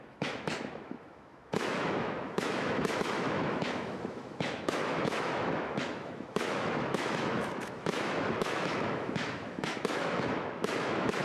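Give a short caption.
Professional aerial fireworks display, shells bursting in the sky. A few separate bangs come first.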